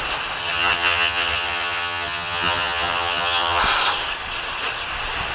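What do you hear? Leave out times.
Pressurized abrasive blaster's nozzle firing baking soda with compressed air at a rusty steel bar.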